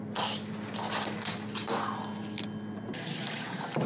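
Fingerboard being played on a hard countertop and a metal rail: a string of sharp, separate clicks and taps, several close together at times. A steady hiss joins about three seconds in.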